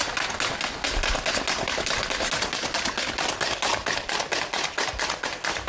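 Horse trotting fast on wet asphalt: a quick, even clatter of hoofbeats, about seven strikes a second.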